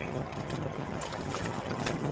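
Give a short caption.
Wind buffeting the microphone, a steady rough rumble with scattered clicks, with faint voices calling now and then.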